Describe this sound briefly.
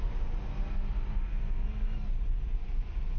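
A BMW at speed on a race track, heard from inside its cabin: a steady loud drone of engine, tyres and wind, with the engine note rising and falling a few times.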